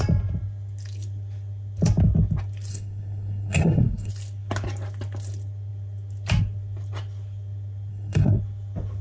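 Raw pork neck chops being dropped one at a time into a stainless steel bowl: five soft, wet slaps about two seconds apart, over a steady low hum.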